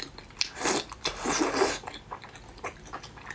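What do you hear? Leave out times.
Close-up mouth sounds of a person eating wide starch noodles in chili oil: slurping the noodles in and chewing them, with wet smacks and clicks scattered throughout and a few louder slurps.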